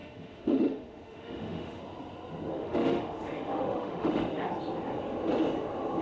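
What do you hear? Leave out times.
Kintetsu Series 23000 Ise-Shima Liner electric train running at speed, heard from inside the front of the train: a steady rolling rumble.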